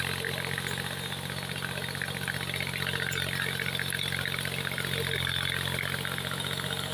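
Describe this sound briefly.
Mahindra B275 DI tractor's diesel engine running steadily as it pulls a cultivator.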